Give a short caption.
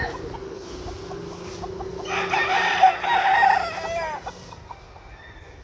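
Gamecock roosters crowing.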